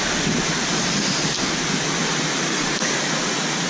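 Steady rushing of lingering hurricane wind, with no distinct pitch. Two brief high ticks come at about one and a half and three seconds in.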